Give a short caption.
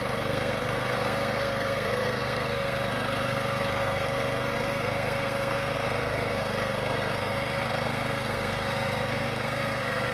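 Small petrol engine of a Pasquali two-wheel tractor running steadily under load while it drives a rotary plough through clay garden soil.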